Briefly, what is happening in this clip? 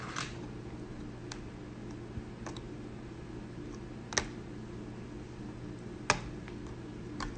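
Irregular sharp clicks and snaps of hardened wax and plastic cookie cutters as set wax is pried out of star-shaped cutters, four of them louder than the rest, over a steady low hum.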